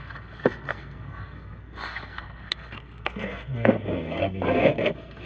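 Hands working wires and plastic connectors in the wiring behind a truck's dashboard: scattered scrapes and light clicks, then louder, denser rubbing from about three and a half seconds in as a hand comes right up against the camera.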